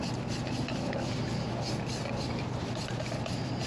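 Ultra-compact backpacking stove burner being twisted off a screw-thread gas canister: metal threads rubbing, with a scattering of small, light clicks.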